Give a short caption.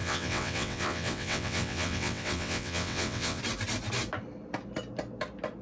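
Carrot being grated on a small handheld metal grater.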